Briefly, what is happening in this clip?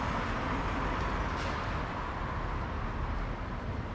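City street traffic with a steady low rumble.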